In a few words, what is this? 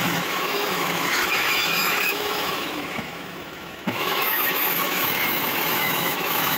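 table saw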